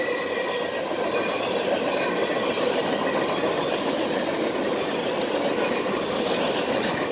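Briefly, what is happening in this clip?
Cars of a CSX mixed freight (manifest) train rolling steadily past, a continuous rumble of wheels on rail, with a few sharp clicks as wheels cross rail joints.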